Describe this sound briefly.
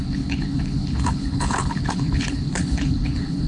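A cat eating from a stainless steel bowl: irregular crisp crunches and clicks as it chews its food, over a steady high tone in the background.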